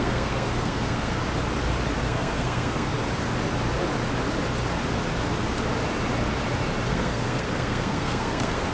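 Steady rushing background noise with a low hum underneath, and one sharp click just after the start with a few faint ticks later, as a knife works along a flounder on a plastic cutting board.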